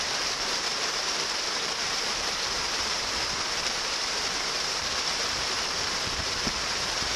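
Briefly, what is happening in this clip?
Shallow river riffle: fast water rushing steadily over rocks.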